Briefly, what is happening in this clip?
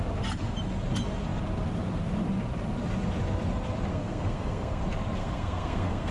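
Electric bumper car driving around a dodgem rink: a steady low rumble with a faint wavering whine and a few sharp clicks.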